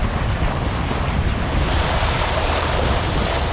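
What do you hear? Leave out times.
Water rushing and hissing along a sailboat's hull as the boat moves through the sea, with wind buffeting the microphone and a steady low rumble.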